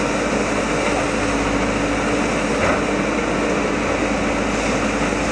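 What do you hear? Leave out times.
Muddy floodwater rushing fast along a concrete channel, a steady noisy rush.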